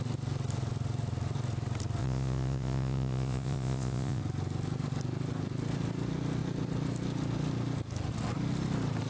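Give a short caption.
ATV engine running continuously while riding a dirt trail.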